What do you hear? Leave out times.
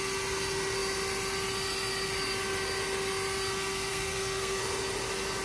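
Battery-powered leaf blower running with a steady whine over the rush of air as it blows snow off a car.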